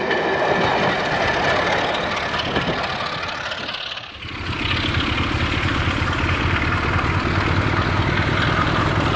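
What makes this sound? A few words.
diesel locomotive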